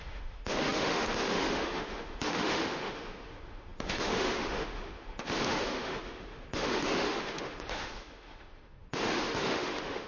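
Jorge Super Show 6 firework battery firing shot after shot: seven sharp bangs of aerial bursts, about one every one and a half seconds, each trailing off in a long echoing rumble.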